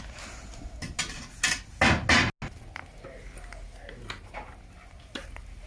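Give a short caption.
Sharp metal clanks and clinks from the steel pouring ladle and hand tools at a sand-cast aluminium mould.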